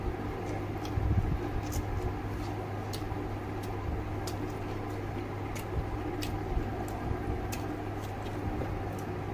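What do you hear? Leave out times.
Close-up chewing and lip-smacking on boiled chicken, with irregular small wet clicks, over a steady low hum.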